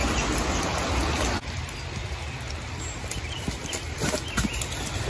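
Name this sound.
footsteps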